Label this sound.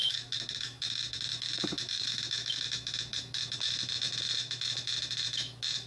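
Geiger counter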